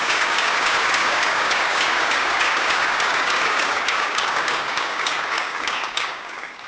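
Audience applauding, a dense wash of clapping that begins at once and dies away near the end.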